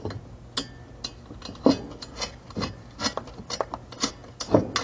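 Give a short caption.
Scattered light metal clicks and clinks of a steel rock-slider mounting leg and its bolt, washer and flange nut being fitted by hand into the slot of the pinch seam bracket.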